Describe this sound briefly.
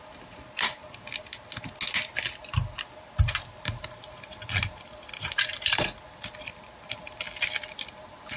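Scattered clicks, taps and short scrapes from hands and a prying tool working on the plastic frame and parts of a Samsung Galaxy A02s phone being taken apart, over a faint steady hum.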